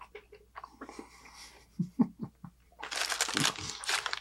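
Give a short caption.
Close-miked chewing and crunching of food, with wet mouth clicks and smacks.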